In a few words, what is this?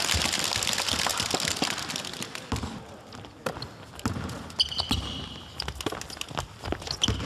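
basketball game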